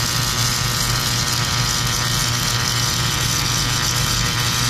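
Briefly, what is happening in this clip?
Submerged arc welder running a weld pass under granular flux: a steady electrical hum with an even hiss over it, unchanging throughout.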